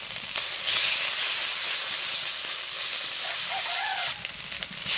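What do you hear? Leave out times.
Food sizzling in hot oil in a cooking pan while it is stirred, with a steady frying hiss and scattered scrapes and clinks of the spoon against the pan.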